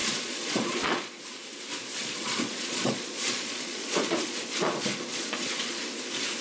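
Shredded green papaya salad being tossed by a hand in a plastic bag inside a glass baking dish: crinkling plastic with soft scrapes and taps against the glass, and one sharper knock a little over half a second in.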